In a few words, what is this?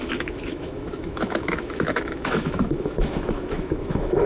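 footsteps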